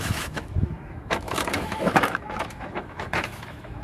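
A plastic toy truck's box trailer being handled: scattered light clicks and knocks of plastic parts, with the sharpest click near the end.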